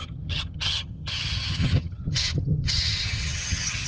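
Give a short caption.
Aerosol spray can hissing through its straw nozzle: two longer sprays.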